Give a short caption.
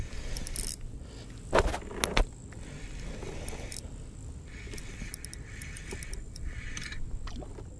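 Light clicks and rattles of a spinning rod and reel being handled aboard a trolling kayak.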